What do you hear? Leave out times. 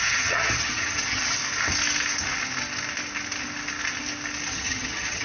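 Adai (lentil and rice batter pancake) frying in oil on a hot tawa: a steady sizzle.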